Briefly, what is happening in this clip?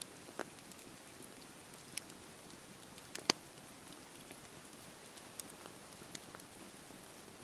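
Wood campfire of split logs burning: a steady soft hiss with scattered sharp crackles and pops.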